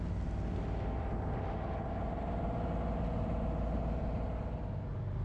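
Fishing boat's engine running steadily under way, with the rush of water and spray along the hull.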